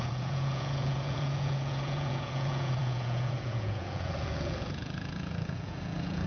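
Farm tractor engine held at a steady high speed at the end of a pull with the sled. About three and a half seconds in it throttles back and drops to a lower, rougher note.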